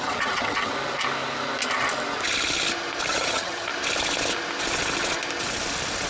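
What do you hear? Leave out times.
A small wooden piece sanded by hand on a sheet of sandpaper fixed to a board.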